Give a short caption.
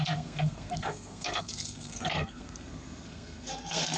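JCB backhoe loader's rear bucket raking and dragging crushed stone, the gravel rattling and scraping in repeated spells, over the machine's diesel engine running steadily.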